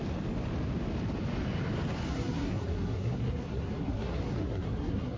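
Steady rush of wind buffeting the microphone on a moving motorbike, with the bike's engine and tyre noise running underneath.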